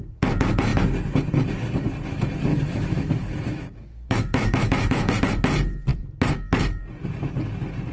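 A large glass French press of frothed milk knocked repeatedly on a tabletop to burst the big bubbles on top of the foam. There is a dense run of sharp knocks, a brief pause about three and a half seconds in, then more separate knocks.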